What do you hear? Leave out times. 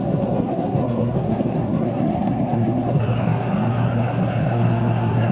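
Diesel engines of farm machinery, a Fendt tractor and a John Deere 2066 combine harvester, running steadily with a deep, even hum.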